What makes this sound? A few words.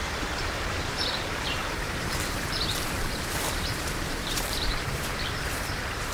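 stream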